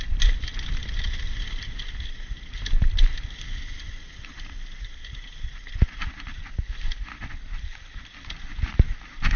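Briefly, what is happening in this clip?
Bicycle ridden along a bumpy dirt trail: frequent irregular knocks and rattles as it rolls over the ground, over a low rumble.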